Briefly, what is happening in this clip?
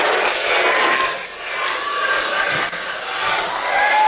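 Convention-hall audience.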